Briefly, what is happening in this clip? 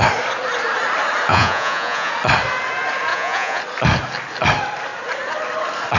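Congregation laughing and chuckling in a large hall.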